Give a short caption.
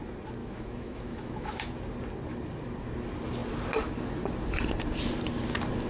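Flat-blade screwdriver working a small 8-32 screw out of the ignition plate in a Harley-Davidson Shovelhead's cam cover: scattered light metallic clicks and scrapes of the blade in the screw slot.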